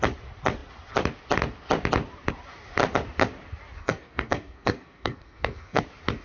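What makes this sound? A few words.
firework cake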